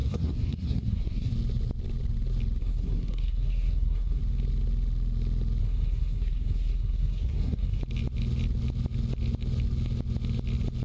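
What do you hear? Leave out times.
Inflatable hovercraft's engine and caged propeller running steadily at cruising speed, a loud, even drone.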